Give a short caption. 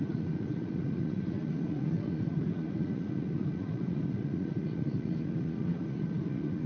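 Jet airliner's engines during takeoff and initial climb, heard from inside the cabin: a loud, steady low roar with a constant high whine over it, easing slightly as the climb goes on.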